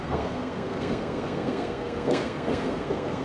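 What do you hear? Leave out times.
Meitetsu 6000 series electric train running, heard from inside the carriage: a steady rumble of wheels on track with a few sharp clacks.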